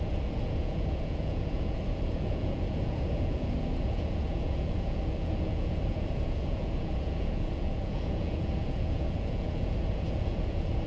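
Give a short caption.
Cabin noise of a Boeing 787-8 Dreamliner in flight on approach, heard from a window seat beside the wing: a steady low rumble of airflow and its GEnx engines that stays level throughout.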